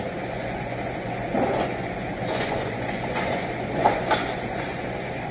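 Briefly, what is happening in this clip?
A steady machine hum, with about six short knocks and clatters from a worker handling apples and wrapping them at a plastic film dispenser.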